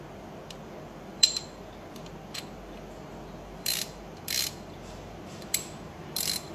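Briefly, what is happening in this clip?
Chrome sockets, an extension bar and a 3/8-inch drive ratchet from a Channellock socket set being handled, giving scattered sharp metal clicks and clinks, with short runs of ratchet pawl clicking in two groups.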